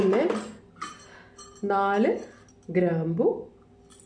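Metal utensils clinking against a stainless-steel saucepan as whole spices are dropped in, with a woman speaking in three short phrases.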